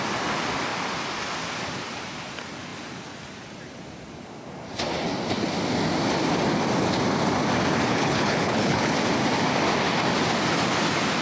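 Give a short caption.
Ocean surf breaking and washing up a sandy beach, swelling and fading several times as sets of waves come in.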